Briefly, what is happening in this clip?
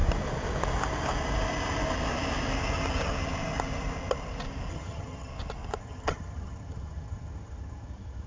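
A Siemens Desiro electric train running past and away along the track, its rumble fading steadily as it recedes.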